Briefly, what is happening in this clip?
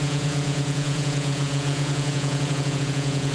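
Quadcopter's four Gartt 3508 brushless motors and propellers droning steadily in flight, heard close from the camera on board, with a fine beating in the tone.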